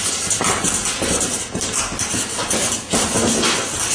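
Two felt-tip markers scribbling on paper, an irregular run of strokes about two a second.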